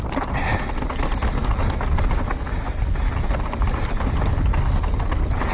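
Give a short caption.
Wind buffeting a GoPro microphone on a mountain bike descending a loose, rocky trail at speed, with tyres crunching over stones and the bike rattling in many quick knocks.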